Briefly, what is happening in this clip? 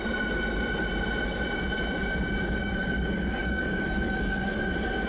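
Electroacoustic drone: several high tones held steadily over a noisy low rumble.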